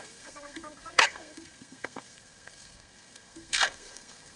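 Big wok of instant noodles frying with a steady sizzle, while a metal spatula strikes and scrapes the wok three times: right at the start, about a second in, and again near the end.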